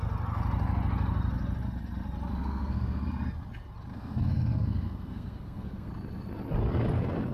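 Motorcycle engine running with a low, pulsing rumble that comes in suddenly. It swells with throttle about four seconds in and again near the end.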